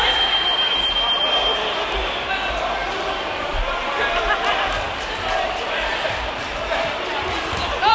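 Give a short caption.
Sports-hall crowd hubbub and shouting from coaches and spectators during a kickboxing bout, with dull thuds of gloved punches and kicks landing.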